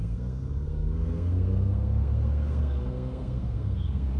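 Vehicle engine pulling away from a standstill and accelerating, its pitch rising steadily for about three seconds and then levelling off, over a strong low rumble heard from inside the cabin.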